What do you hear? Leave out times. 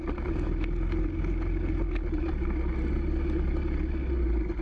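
Off-road vehicle engine running continuously under throttle, with wind rumbling on the microphone.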